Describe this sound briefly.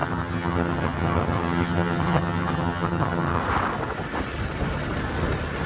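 Wind buffeting the microphone on a moving motorcycle, in gusty low rumbles over a steady low engine hum.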